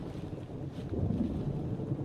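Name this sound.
wind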